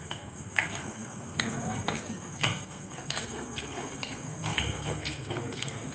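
Two people eating fried mughlai paratha with their hands from steel plates: faint chewing and mouth clicks with soft taps, irregular, about two a second.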